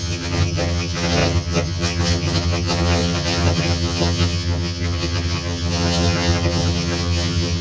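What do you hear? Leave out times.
Steady rain pattering, with a bird calling now and then in the background.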